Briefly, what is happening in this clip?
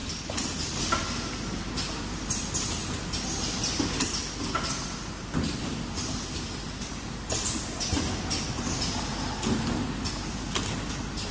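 Automatic bottle filling and capping line running: a dense, irregular stream of clicks, clatters and short air hisses from the conveyor, the pneumatic filling heads and the capper working plastic water bottles.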